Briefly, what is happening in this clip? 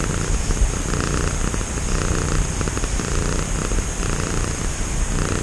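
Domestic cat purring in a steady, pulsing rhythm, content as its head is stroked and scratched.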